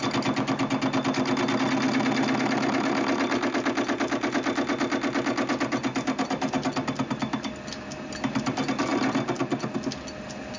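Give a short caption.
Small belt-driven lathe turning a zinc-aluminium flywheel casting at reduced speed, the tool cutting the face with a fast, even pulsing.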